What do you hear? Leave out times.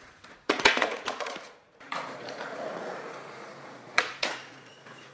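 Skateboard wheels rolling, with repeated sharp clacks and slams of the board hitting the ground.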